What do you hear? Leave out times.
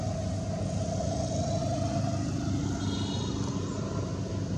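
Steady rumble of road traffic.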